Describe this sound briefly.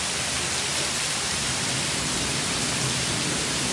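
Heavy rain pouring steadily, a dense even hiss.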